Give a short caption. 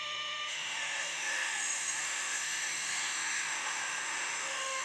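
Table saw running and ripping through a thick wooden block.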